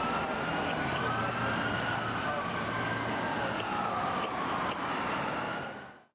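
Sirens of a fire department rescue ambulance and a private ambulance wailing together, their slow rising and falling tones overlapping out of step, over traffic noise, as the vehicles drive away on an emergency run. The sound fades out abruptly near the end.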